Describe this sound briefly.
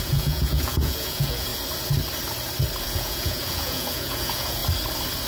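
Tap water running steadily into a stainless steel sink while a steel pot is scrubbed with a sponge and rinsed.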